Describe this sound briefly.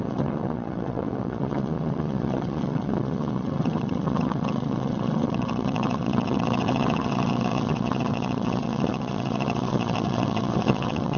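Motorcycle engine running at a steady cruising speed, heard from the moving bike with wind rushing over the microphone.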